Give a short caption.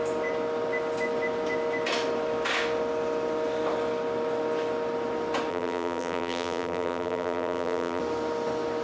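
Electric hair trimmer humming steadily, with a few sharp clicks and taps over it.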